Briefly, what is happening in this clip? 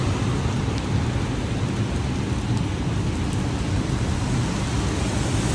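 Steady rain, with vehicles passing on a wet road.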